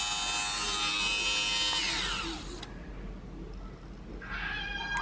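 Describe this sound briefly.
Xiaomi battery-powered lint remover (fabric shaver) running with a steady high whine as it is pressed over sofa upholstery.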